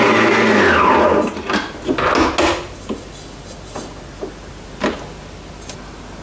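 Stand mixer motor running steadily as the dough hook kneads bread dough, then switched off and winding down with a falling pitch about half a second in. A few sharp clicks and knocks follow, the loudest about two seconds in, as the mixer head is raised and the dough is pulled off the hook. Then come a few soft taps of handling.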